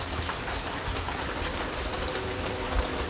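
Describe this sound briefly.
Steady rain falling, with many single drops ticking on nearby surfaces.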